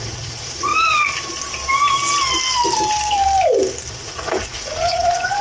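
Pakoras frying in hot oil, a steady sizzle with scattered pops. Over it come long, high, wavering cries, each lasting a second or more and sliding down in pitch at the end, one after another; these are louder than the frying.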